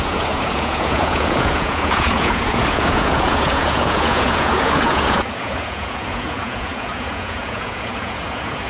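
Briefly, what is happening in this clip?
A small rocky mountain creek running over stones: a steady rush of flowing water.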